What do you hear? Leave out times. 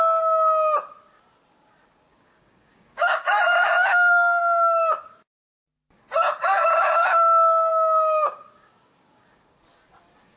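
Roosters crowing.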